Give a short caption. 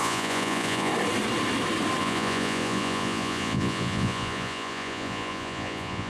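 Meitetsu electric train of 3700 series and 3100 series cars coupled together, running away from the station and fading steadily with distance.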